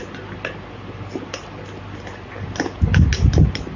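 Hand beating thick besan batter in a glass bowl: faint wet clicks and slaps, then a louder run of low thumps and clicks about three seconds in.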